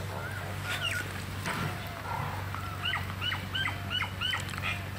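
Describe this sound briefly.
A bird calling: scattered short chirps.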